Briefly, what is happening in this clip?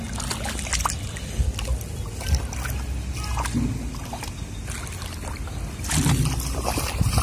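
Water splashing and sloshing as someone wades through a shallow pond and handles fish.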